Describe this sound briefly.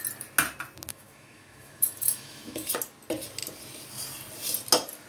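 Perforated stainless steel ladle scraping and knocking against steel vessels as thick, sticky dough is scooped and pressed into a tiffin box: irregular clinks, taps and scrapes, some in quick clusters.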